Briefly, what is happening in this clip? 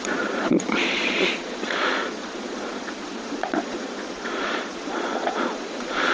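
Scattered clicks and taps of laptop touchpads and keys as hands work two Chromebooks, a few of them louder, with soft breaths through the nose between them.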